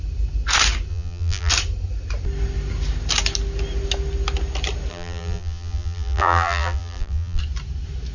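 Scattered light clicks and taps from kitchen handling, a fork, a glass bowl and a metal baking tray, with one sharper knock about six and a half seconds in.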